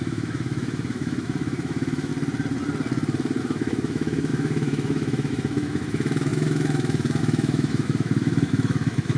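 A small engine running steadily, an even low drone of fast pulses, with a sharp click just before the end.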